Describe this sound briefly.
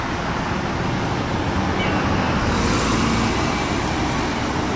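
A fire engine's diesel engine runs as the truck backs slowly into its station.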